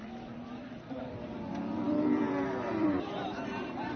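Cattle lowing: a long, drawn-out moo from about a second in until just past three seconds, loudest near the end, over a background of crowd voices.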